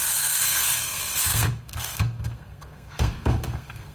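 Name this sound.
cordless drill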